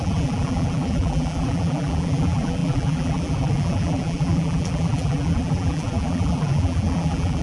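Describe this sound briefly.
Paint spray gun hissing in two long bursts of compressed air as it sprays clear coat.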